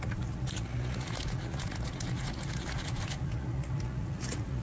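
Scattered light clicks and rustles of handling at a table, over a steady low electrical hum.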